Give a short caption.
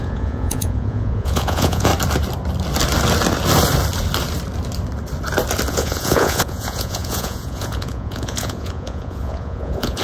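Thin plastic packaging crinkling and rustling in irregular bursts as parcels are opened by hand: a plastic courier mailer, bubble wrap and plastic bags.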